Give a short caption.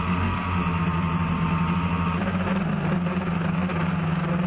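Quadcopter drone's motors and propellers running with a steady hum that wavers in pitch.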